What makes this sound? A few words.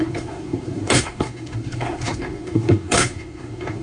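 air compressor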